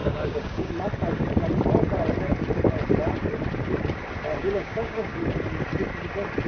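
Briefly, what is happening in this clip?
Wind rumbling steadily on a microphone held out of a car window, with faint voices underneath.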